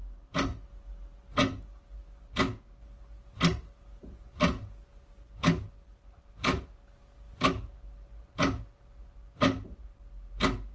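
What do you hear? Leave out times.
A clock ticking steadily and evenly.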